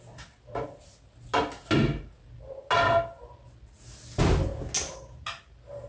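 Curtain rod and the curtain's eyelet rings knocking and scraping as a curtain is slid off the rod, in a string of separate clanks, some with a brief ringing tone; the loudest, a heavy knock, comes about four and a half seconds in.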